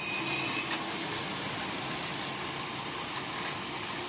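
Heavy diesel machinery running steadily, with no distinct knocks or impacts.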